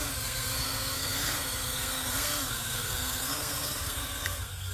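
Small quadcopter drone's motors and propellers buzzing steadily in flight, the pitch wavering slowly up and down.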